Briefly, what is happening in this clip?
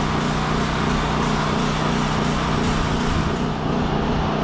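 Generac GP3250 portable generator's single-cylinder engine running steadily at an even pitch.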